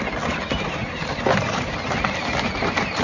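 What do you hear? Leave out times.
Children's battery-powered ride-on toy ATV driving over rough, brushy dirt: its hard plastic wheels rattle and crunch with irregular small knocks.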